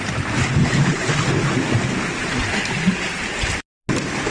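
Sea waves washing against shoreline rocks, with wind buffeting the microphone. The sound drops out to silence for a moment near the end.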